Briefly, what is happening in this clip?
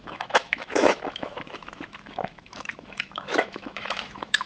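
Close-miked eating of skewered oysters in spicy chili sauce: biting and chewing in irregular bursts of mouth sounds.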